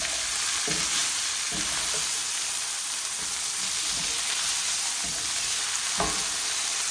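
Corn tortilla soaked in red chile sauce sizzling steadily as it fries in hot oil in a skillet, with a few faint knocks of the spatula against the pan.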